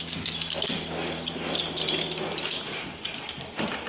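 Pliers squeezing a copper crimp sleeve onto ground wires in an electrical box: metal clicks and clinks. They come in a quick cluster in the first second, then thin out to scattered clicks.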